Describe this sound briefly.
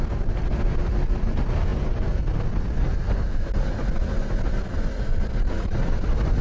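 Motorcycle riding at highway speed: a steady rush of wind over the microphone, heaviest at the very bottom, with engine and road noise beneath it.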